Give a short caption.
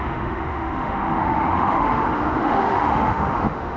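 Outdoor engine noise: a steady rushing rumble.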